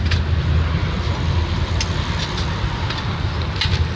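Steady low outdoor rumble with a few light clicks and one sharp click near the end.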